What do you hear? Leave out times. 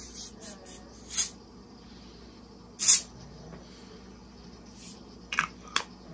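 A person sniffing an air freshener through the nose.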